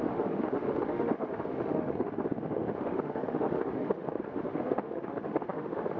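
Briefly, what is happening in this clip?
Arno Silence Force VF40 table fan running at its lowest speed: a steady rush of air from the blades, blowing onto the microphone.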